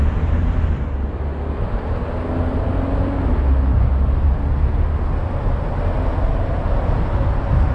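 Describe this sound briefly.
A car driving on a city road.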